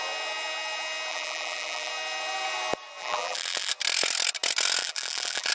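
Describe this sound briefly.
Oxy-acetylene welding torch hissing steadily as a filler rod is fed into a steel van sill.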